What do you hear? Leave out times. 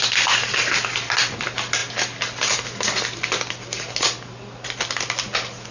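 Foil sticker packet crinkling and rustling in the hands as it is torn open and the stickers are pulled out.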